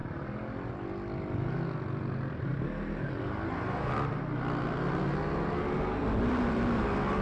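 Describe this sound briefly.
Bajaj Pulsar RS200 motorcycle engine running under way, its pitch climbing and dropping as the throttle is worked.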